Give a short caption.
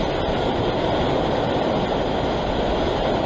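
A steady rush of wind buffeting the microphone, mixed with surf washing over the rocks, rising and falling a little without any distinct events.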